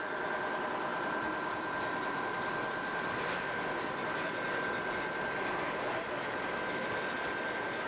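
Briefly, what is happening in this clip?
A G-scale model diesel locomotive and its tank cars rolling past on the track, a steady running sound with rail noise, heard over the steady hubbub of a busy exhibition hall.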